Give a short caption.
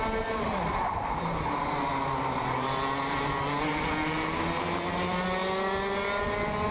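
Onboard sound of a KA3 Junior racing kart's two-stroke engine at racing speed. Its pitch climbs steadily through each straight and drops sharply as the driver brakes for a corner, several times over.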